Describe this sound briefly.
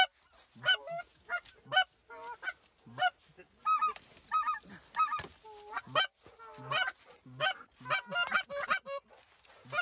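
Greater white-fronted geese (specklebellies) calling as a flock flies over: a near-continuous run of short, repeated calls.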